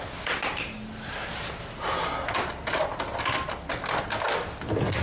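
A run of sharp clicks and rattles from a door's lock and handle as the door is unlocked and opened.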